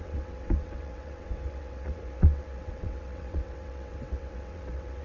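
Steady electrical hum with a low rumble underneath, broken by a few soft low thumps, the loudest about two and a half seconds in.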